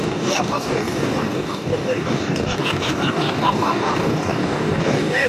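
Farm tractor engine running steadily as it drives over rough ground, with a dense rumbling noise and snatches of men's voices over it.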